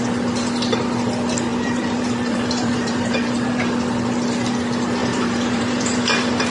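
Pot of water with shredded bamboo shoots at a rolling boil: steady bubbling with scattered small pops over a constant low hum. Two sharper clicks come near the end.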